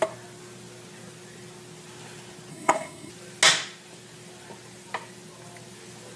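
A metal spoon knocking against a metal muffin tin as batter is scooped in: five sharp clinks with a short ring, the loudest about three and a half seconds in and near the end. A faint steady hum runs underneath.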